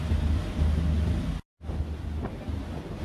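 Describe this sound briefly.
Wind buffeting the microphone over the rush of water aboard a moving ferry, a steady heavy rumble.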